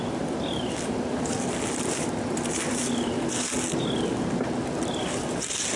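Footsteps shuffling and crunching through dry fallen leaves, loudest about three and a half seconds in and near the end, over a steady low hum of honeybees at the hive. A bird chirps several times, each chirp a short falling note.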